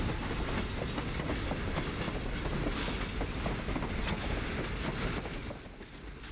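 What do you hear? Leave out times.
Freight train of loaded ore hopper cars rolling along the track, its wheels clicking and rattling over the rail joints.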